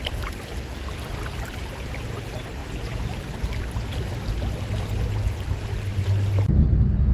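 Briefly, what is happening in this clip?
Creek water running: a steady, even rushing hiss.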